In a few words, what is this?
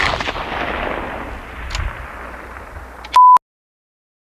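rifle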